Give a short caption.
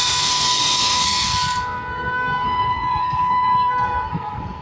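Horn of an approaching WAP7 electric locomotive.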